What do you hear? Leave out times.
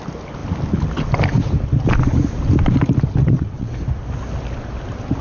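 Wind buffeting the microphone over the steady rush of a flowing river.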